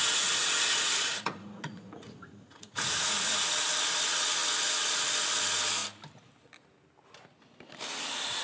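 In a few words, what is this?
power tool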